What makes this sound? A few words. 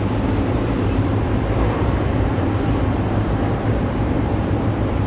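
ship engine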